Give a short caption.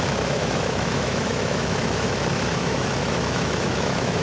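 Boeing B-29 Superfortress's four Wright R-3350 radial engines running at taxi power as the bomber rolls past, with propeller drone.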